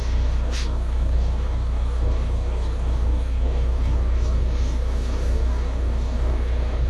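Semi truck's diesel engine idling, a steady low rumble heard from inside the cab.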